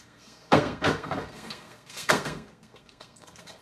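Two clunks about a second and a half apart, with lighter knocks and rattles between and after, as a foil-covered baking pan and containers are shifted about on refrigerator shelves.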